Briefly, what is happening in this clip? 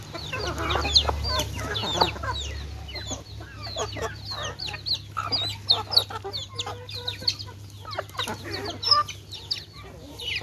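A flock of hens clucking as they feed, with many short sharp taps of pecking at food on the ground, over a steady low hum.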